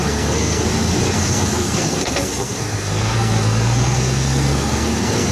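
Engine drone and road noise heard from inside a moving vehicle's cab. The low hum eases off about half a second in and picks up again around three seconds in, as the throttle changes.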